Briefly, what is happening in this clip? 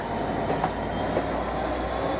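Class 67 diesel-electric locomotives running as a loco-hauled train moves slowly past.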